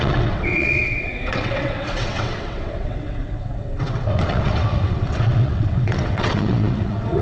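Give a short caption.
Live inline hockey game sound in a hall: repeated sharp clacks and thuds of sticks and puck hitting the wooden floor and boards, over the rumble of skate wheels, with players' voices calling out and a few brief high-pitched chirps.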